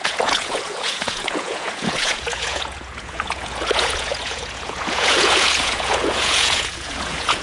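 Wader-clad legs wading through shallow, rocky water, splashing and sloshing with each step, with small sharp knocks along the way and louder splashes about five and six seconds in.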